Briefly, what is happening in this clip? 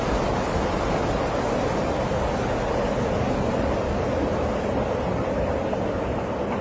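Tornado winds blowing hard and steadily, the gusts buffeting the phone's microphone into a loud, low rumble with no let-up.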